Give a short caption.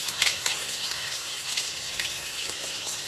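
Hot oil and ghee sizzling in a wok around freshly added ground masala paste and curry leaves, with frequent sharp crackling pops.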